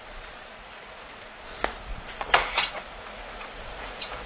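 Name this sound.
handling noise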